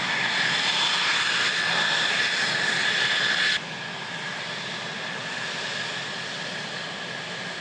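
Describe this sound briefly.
F-16 fighter jet engines running steadily at low taxi power: a steady high-pitched whine over a rushing jet noise.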